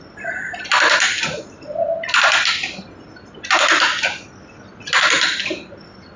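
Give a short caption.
Hand ratchet die stock cutting threads on a metal pipe.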